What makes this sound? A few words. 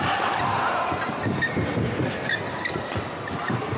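crowd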